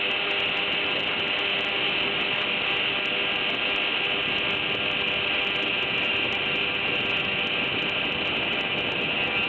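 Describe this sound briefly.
Traxxas Villain radio-controlled boat's electric motor running steadily at speed, a high whine over the rush of water along the hull, heard from a camera on board the boat.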